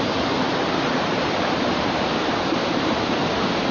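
Rocky mountain stream rushing over boulders: a steady, even rush of flowing water.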